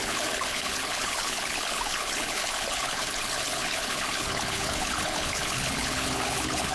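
Small brook trickling and running steadily.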